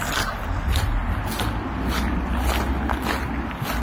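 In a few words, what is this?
footsteps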